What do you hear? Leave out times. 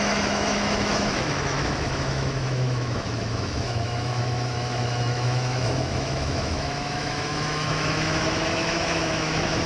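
Racing kart engine on a flying lap, its pitch climbing slowly along each straight.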